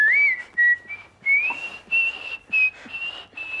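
A person whistling: a single whistled line that climbs in pitch in a few slides, then holds a higher note for the second half and stops just before the end.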